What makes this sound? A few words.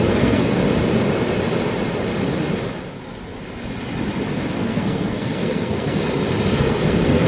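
ocean waves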